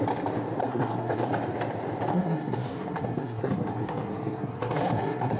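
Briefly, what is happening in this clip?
Many fireworks and firecrackers going off at once across the city: a dense, continuous crackle of pops with frequent louder bangs.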